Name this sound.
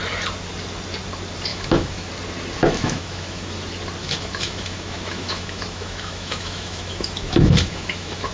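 cutlery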